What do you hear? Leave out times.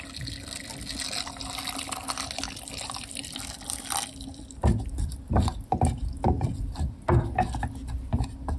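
Freshly boiled pickling brine poured from a saucepan into a glass jar of cubed radish.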